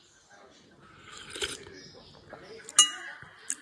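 A metal spoon clinking against a ceramic plate: one sharp, ringing clink about three seconds in and a lighter tap just after, with soft scraping of the spoon in the dish before.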